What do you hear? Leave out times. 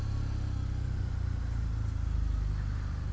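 Motorcycle engine running steadily at low revs while the bike rolls slowly, heard from the rider's own machine.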